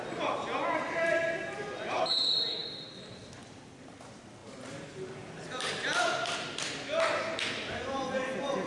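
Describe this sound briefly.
Voices of coaches and spectators echoing in a school gym, with two short, shrill referee's whistle blasts.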